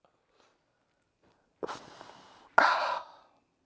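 A man sighing: a soft breath in about two seconds in, then a louder breath out.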